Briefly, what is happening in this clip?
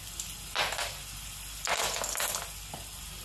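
Kitchen handling noises.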